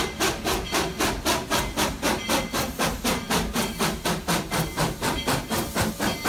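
Narrow-gauge steam locomotive No. 40, a Baldwin 2-8-0, working under steam with a steady exhaust chuff of about five beats a second.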